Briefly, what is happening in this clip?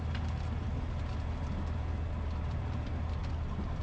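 Cessna 172's piston engine and propeller running steadily at low power, heard from inside the cockpit as a loud, even drone.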